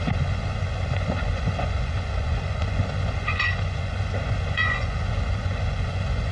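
Steady hiss and faint crackle of an old optical film soundtrack, with a few soft clicks and two short high-pitched sounds, one about three and a half seconds in and another about a second later.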